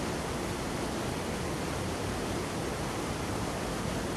Farmland irrigation waterways
Zoom H2n MS+XY